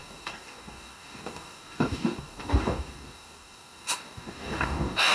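A few knocks and thumps as someone moves about close to the camera, the loudest about two and a half seconds in, then a sharp click and a longer rustling scrape near the end as the camera is picked up and handled.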